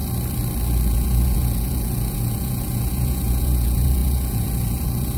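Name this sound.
hot air station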